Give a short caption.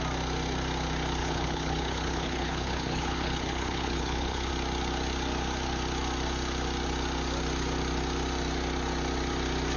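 Small gasoline engine of a portable band sawmill running steadily while the saw head is pushed along a log.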